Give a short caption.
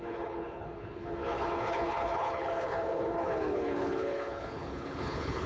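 Amtrak passenger train's multi-chime locomotive horn sounding a horn show.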